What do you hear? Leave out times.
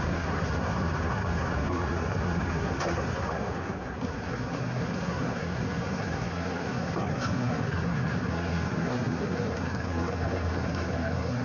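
A 2019 Massey Ferguson 4709 tractor's diesel engine running steadily.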